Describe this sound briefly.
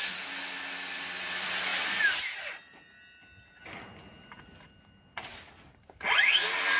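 DeWalt 54V cordless circular saw cutting through a 50 mm AAC (autoclaved aerated concrete) panel in two cuts.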